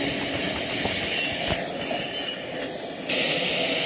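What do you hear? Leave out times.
Steady rumble of a passing train from a live railcam feed, played through a tablet's small speaker.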